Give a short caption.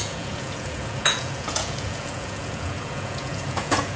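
Beaten egg frying in hot oil in a non-stick kadai, with a steady sizzle throughout.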